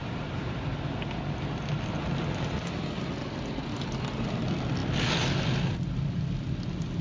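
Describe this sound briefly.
Automatic car wash machine heard from inside the car: its motors hum steadily while the rotating brushes and water work over the windscreen and body.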